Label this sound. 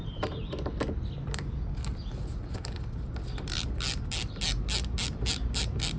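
ratcheting screwdriver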